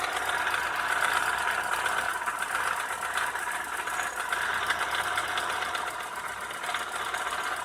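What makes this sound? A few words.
car engine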